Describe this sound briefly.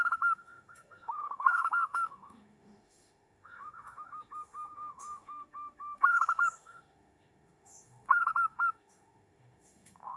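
Zebra dove (perkutut) cooing in repeated phrases of rapid staccato notes.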